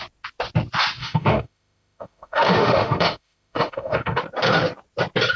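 Off-camera kitchen clatter: irregular knocks, bumps and short rustling bursts, as of cupboard doors and cookware being handled. Near the end come two short low squeaks that rise and fall.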